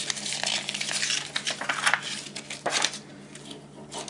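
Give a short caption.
Paper instruction booklet being handled and its pages turned: repeated crisp rustles and flicks of paper, with a few sharp taps against the table.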